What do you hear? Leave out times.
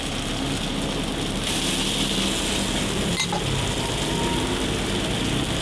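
Raw burger patties sizzling steadily on a hot flat-top griddle, with a few short sharp clicks scattered through.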